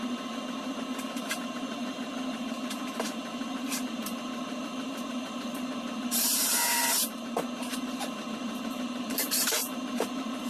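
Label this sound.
power drill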